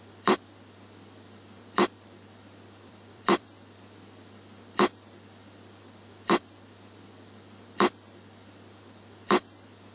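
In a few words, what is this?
metronome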